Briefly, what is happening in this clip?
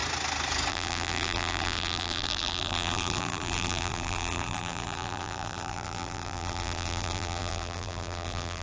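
Sonalika tractor's diesel engine running steadily under load as it pulls a disc harrow through dry soil.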